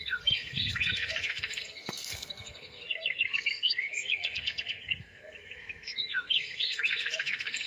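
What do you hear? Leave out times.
Small birds chirping and twittering in quick runs of high notes.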